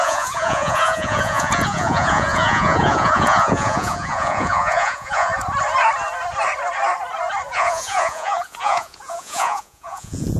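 A pack of hunting hounds baying together, many voices overlapping in a continuous chorus, thinning into separate cries near the end and briefly dropping out. A low rumble runs underneath.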